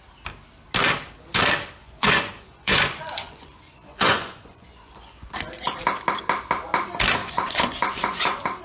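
Meat cleaver chopping through a snakehead fish into a round wooden chopping block: four heavy chops about two-thirds of a second apart, a fifth after a short pause, then a quicker run of lighter blade strokes on the fish, about five a second.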